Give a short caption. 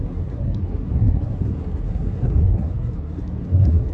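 Road noise inside a moving car on a wet highway: a steady low rumble of tyres and engine.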